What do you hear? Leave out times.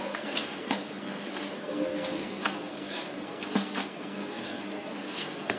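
Hand punching down and pressing risen bread dough in a glass bowl: soft irregular squishes and light taps as the air is knocked out of the dough after its first rise.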